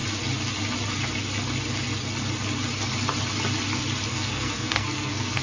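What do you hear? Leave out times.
Spice-coated whole fish frying in hot oil in a pan.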